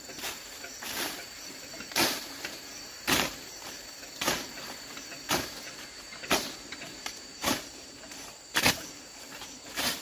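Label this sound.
hoe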